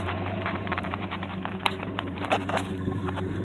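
1969 Buick Electra's V8 idling steadily, a low even hum, with scattered light clicks and scuffs over it.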